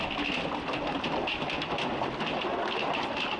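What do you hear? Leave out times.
Thin canal ice cracking and breaking up against a steel narrowboat's hull as the boat pushes through it: a dense, irregular crackle of sharp ticks and tinkles over a steady hiss.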